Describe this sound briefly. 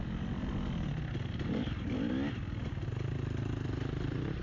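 Dirt bike engine revving up and down as it rides a rough trail.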